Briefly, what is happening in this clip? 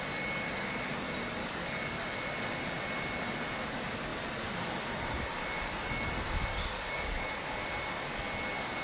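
Jet airliner engines at takeoff power: a steady roar with a faint steady whine.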